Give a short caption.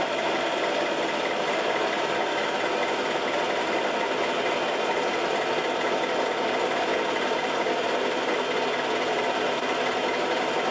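Home-movie film projector running steadily, its motor and film-advance mechanism giving a constant mechanical whirr with a steady hum.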